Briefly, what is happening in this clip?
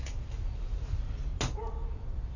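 Sharp snaps and crackles of vinyl pinstripe tape being pulled, lifted and pressed along a car's painted body.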